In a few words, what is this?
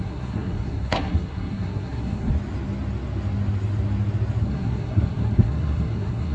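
hum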